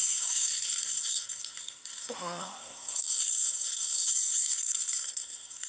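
A hand squishing into slime packed with small foam beads: dense crackling and crunching of the beads, in two spells. About two seconds in, the crackling breaks for a brief voiced exclamation.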